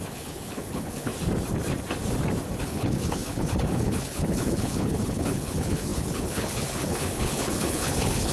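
Steam tram train running along the track, heard from a carriage: a steady rumble of the wagons on the rails, with wind buffeting the microphone.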